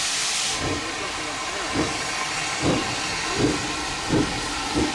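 Great Western steam railmotor moving off: a strong hiss of steam, then slow exhaust chuffs about once a second, coming a little quicker as it gathers speed.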